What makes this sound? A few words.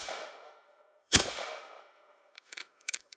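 shotgun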